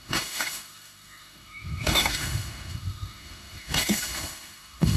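Three hard strikes of a long-handled digging tool into dry, stony soil, about two seconds apart, each followed by a brief rattle of loosened earth.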